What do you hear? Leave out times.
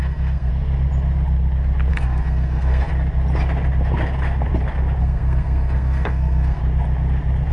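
Jeep engine working at low speed on a rutted dirt trail, its pitch dipping and recovering as the revs change.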